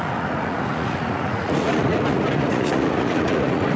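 A train passing, its wheels clattering over the rails, growing louder about two seconds in.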